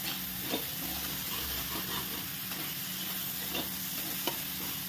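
Chickpeas and spice masala frying in oil in a kadhai, sizzling steadily as a spatula stirs and scrapes them around the pan, with a handful of light knocks of the spatula against the pan.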